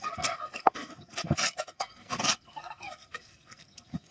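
Charred, fire-roasted leaf packet being pulled open by hand: the burnt dry leaves crackle and rustle in irregular bursts.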